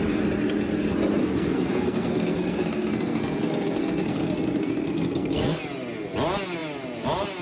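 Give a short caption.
Two Husqvarna 390 XP two-stroke chainsaws being run in, getting sharply louder as a door to their room opens. After a steady run they rev up and down over and over, the pitch rising and falling with steady high-revving stretches between the swells.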